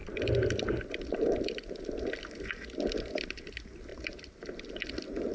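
Underwater ambience picked up by a submerged camera: a muffled low rumble of moving water with many scattered sharp clicks and crackles.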